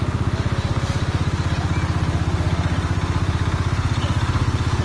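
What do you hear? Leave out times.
Small motorcycle engine running at a steady speed: a low, even, fast pulsing that holds without revving up or down.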